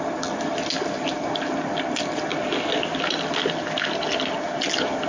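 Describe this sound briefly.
Close eating sounds: a person biting and chewing grilled whole chicken, with scattered small clicks of a fork and plate.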